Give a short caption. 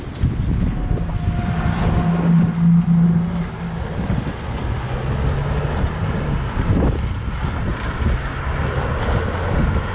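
Wind rushing over the microphone of a camera carried by a moving inline skater, over street traffic.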